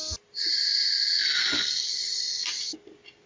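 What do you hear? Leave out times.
Butane gas hissing out of a handheld torch nozzle as fuel is fed into a small 3D-printed gas engine: a short burst.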